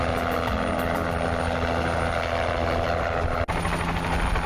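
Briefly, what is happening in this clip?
Light turbine helicopter flying in and landing: a steady rotor beat under a thin, high turbine whine.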